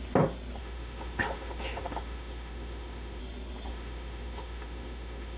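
A single sharp knock or thump about half a second in, followed by a few lighter knocks and scuffles, over a steady low hum.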